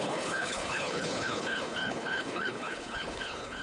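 Surf washing on a shore with a flock of birds giving many short, repeated calls, about three a second, starting about half a second in.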